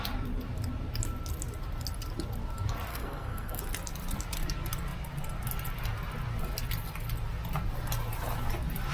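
Forest ambience: scattered faint ticks over a low steady rumble, with a faint steady high tone and a brief rustling hiss near the end.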